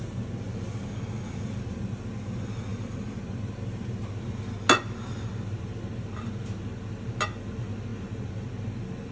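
Two sharp clinks of a ceramic plate or cutlery against it, the louder about halfway through and a weaker one about two and a half seconds later, over a steady low hum.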